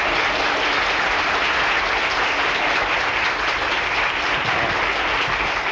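A live audience applauding steadily, greeting a comedian as he comes on stage.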